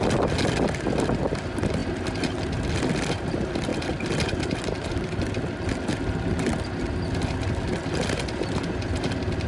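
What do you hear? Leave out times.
Golf cart running steadily as it drives over grass, with a few short louder knocks along the way.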